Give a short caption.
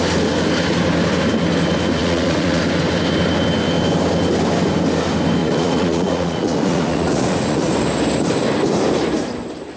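Union Pacific and Indiana Harbor Belt diesel locomotives passing close by, their engines running with a steady low drone over rumbling wheel-and-rail noise as the freight cars follow.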